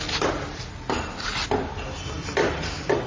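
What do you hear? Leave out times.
A boxer and a pug play-fighting.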